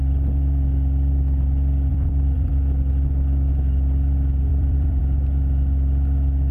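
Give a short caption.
John Deere Gator 855D's three-cylinder diesel engine running under load.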